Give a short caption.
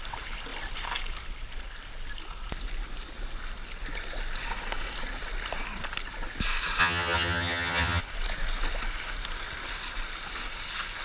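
Kayak being paddled at sea: paddle strokes and water rushing along the hull.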